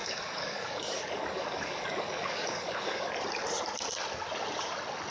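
Shallow creek water running over gravel: a faint, steady rippling flow, with two or three brief sharp sounds about three and a half seconds in.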